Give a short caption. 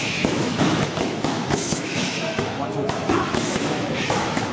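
Boxing gloves punching focus mitts: a quick, irregular run of sharp smacks, with voices in the background.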